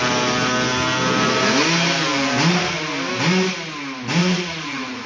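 Motocross bike engine running, then revved in four quick blips about a second apart, each rising and falling in pitch.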